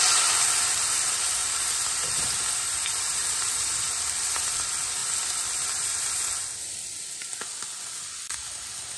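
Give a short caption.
Filet mignon sizzling in hot oil in a frying pan on high heat.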